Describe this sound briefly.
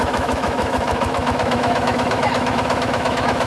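Single-cylinder diesel engine of a Kubota RT140 DI walking tractor running steadily.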